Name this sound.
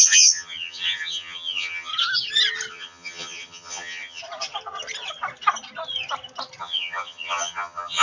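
budgie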